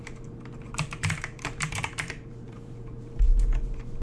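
Typing on a computer keyboard: a quick, uneven run of keystroke clicks, densest from about one to two seconds in, over a faint steady hum. A brief low bump comes near the end.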